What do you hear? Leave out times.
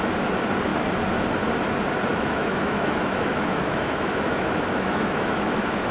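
Steady background hiss of the room.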